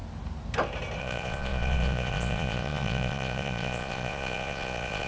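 Electric trailer tongue jack switching on with a click about a second in, then its motor running with a steady whine, raising the jack all the way up.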